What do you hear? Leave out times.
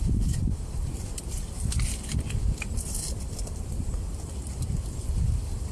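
Small campfire of reed stalks and sticks crackling with scattered sharp pops, over a steady low rumble.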